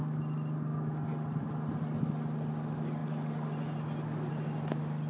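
Fishing boat's engine running steadily with a constant low drone, over a hiss of wind and water.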